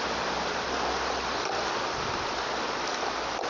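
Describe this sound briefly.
Steady background hiss with a few faint clicks.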